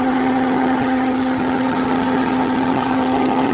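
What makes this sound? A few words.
motor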